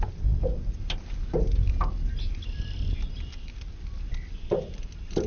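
Small waves slapping against the side of a small fishing boat, a few separate slaps and knocks, with wind rumbling on the microphone, strongest in the first half.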